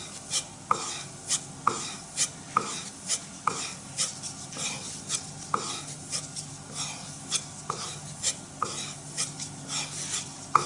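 A bar of white polishing compound rubbed back and forth along a strop, a short scraping stroke about once or twice a second. A steady low hum runs underneath.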